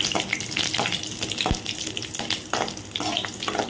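Whole green chillies sizzling in hot ghee in a metal kadai, while a slotted steel spoon stirs them and clicks and scrapes against the pan. There is one sharper knock a little under two seconds in.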